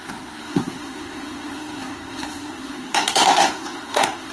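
Hard plastic toy parts clicking and clattering as the toy is handled: a few light clicks, then a quick cluster of clacks about three seconds in and one more a second later as it is picked up. A faint steady hum lies under it.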